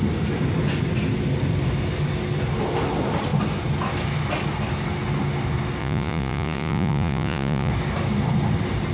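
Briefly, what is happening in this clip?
Mugunghwa-ho passenger train running, heard from inside the coach: a steady rumble of wheels on rail with occasional clicks over rail joints.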